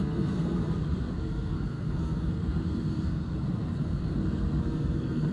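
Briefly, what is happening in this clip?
Airbus A320 jet engines at takeoff power, heard from inside the cabin.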